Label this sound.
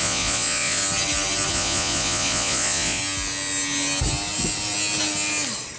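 fabric shaver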